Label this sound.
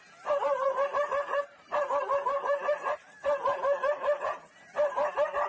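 dog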